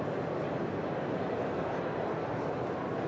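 Steady background chatter of a crowded trade-show hall, many voices blurred together with no single voice standing out.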